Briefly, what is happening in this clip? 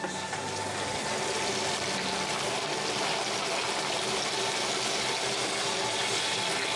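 Nile perch fillets sizzling in hot oil in a frying pan.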